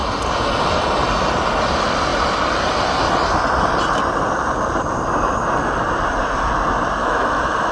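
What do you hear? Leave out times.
A few light clicks.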